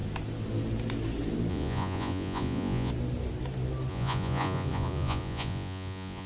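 Clear plastic blister pack of a carded diecast toy car clicking as hands turn and grip it: a scattered run of light clicks, the loudest about four and a half seconds in, over a faint low hum.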